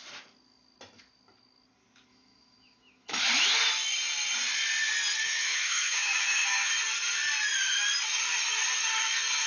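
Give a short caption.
Light handling knocks.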